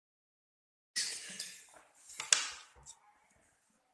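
Origami paper rustling and being handled on a tabletop, starting about a second in and fading out, with one sharp tap about halfway through as a pen is set down on the table.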